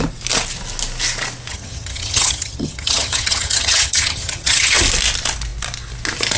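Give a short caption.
Baseball card pack wrappers being torn open and crinkled by hand.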